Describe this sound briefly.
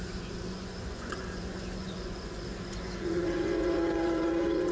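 Approaching diesel freight train: a steady low rumble.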